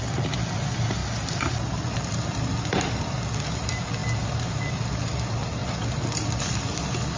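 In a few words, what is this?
frying food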